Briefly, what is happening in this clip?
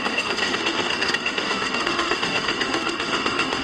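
6-inch Samson steam traction engine running steadily along the road, its motion work and gearing giving a rapid, even mechanical clatter.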